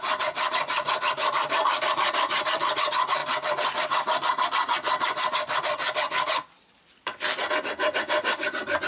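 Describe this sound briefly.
Hand filing.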